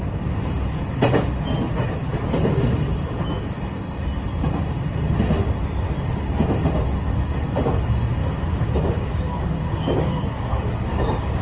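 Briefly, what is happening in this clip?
JR East E721 series electric train running along the line, heard from inside the front car: a steady low rumble of wheels on rail, with scattered clicks and knocks from the track.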